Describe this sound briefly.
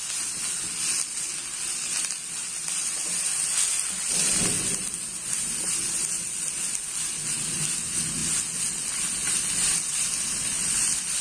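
Shredded cabbage, green capsicum and onion sizzling in a nonstick frying pan over a medium gas flame, turned and tossed with a wooden spatula. An even, steady hiss.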